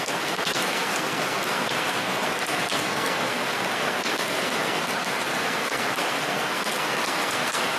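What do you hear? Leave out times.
Steady rain falling: an even hiss with scattered sharp drop clicks.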